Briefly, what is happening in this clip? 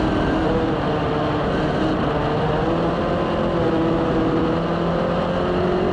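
Dirt modified race car's V8 engine heard from inside the cockpit, running loud and steady on track, with its pitch rising as it accelerates on the straights.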